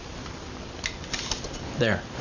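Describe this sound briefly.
A few faint, light clicks and taps of a steel rule being handled against wood and paper.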